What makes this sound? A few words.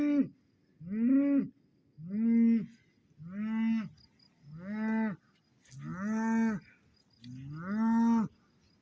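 cow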